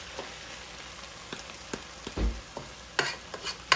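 Chopped red onions sizzling in oil in a nonstick pot, with a wooden spoon stirring and knocking against the pot several times; the sharpest knocks come near the end.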